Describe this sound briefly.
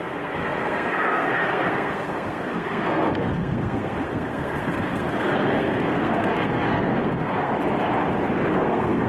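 Airbus A320-232's twin IAE V2500 turbofans at takeoff thrust as the airliner accelerates down the runway and lifts off.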